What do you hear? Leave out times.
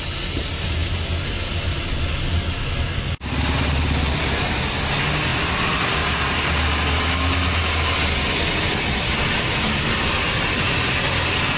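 Steady road noise inside a moving Hyundai Creta's cabin at highway speed: a low rumble of engine and tyres under an even hiss.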